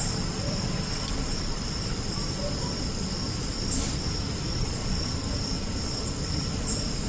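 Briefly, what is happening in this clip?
Steady high-pitched insect chirring.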